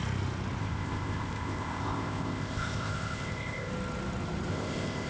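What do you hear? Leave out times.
Steady street-traffic background: a continuous low rumble of passing road vehicles with no single event standing out.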